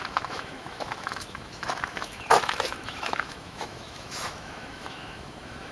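Footsteps on outdoor ground, an irregular series of short crunches and clicks, the loudest about two seconds in.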